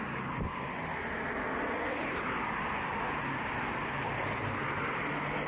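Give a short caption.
Road traffic on a wide city street: a steady wash of car tyre and engine noise as cars pass.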